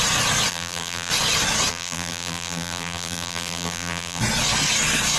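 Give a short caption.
Steam cleaner hissing steadily out of a handheld brush nozzle rubbed over a cloth car seat.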